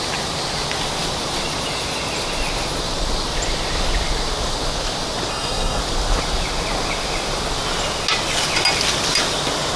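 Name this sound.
outdoor ambience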